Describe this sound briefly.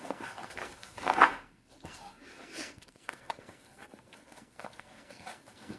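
A dog foraging in a cardboard yogurt-cup tray: on-and-off rustling and crinkling of the cardboard as it sniffs and noses dry treats out of the cups.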